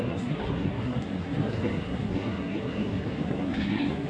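Metro escalator running while being ridden downward: a steady mechanical rumble with a low hum underneath.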